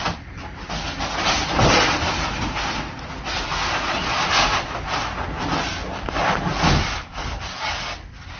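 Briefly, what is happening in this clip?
A thin styrofoam insulation sheet being bent and pushed into an aluminum garage door panel, rubbing and scraping against the door's metal frame in uneven strokes.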